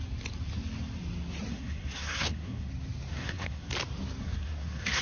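Fresh corn husks being peeled off the ear by hand: a series of sharp tearing rips, the three loudest about two, four and five seconds in.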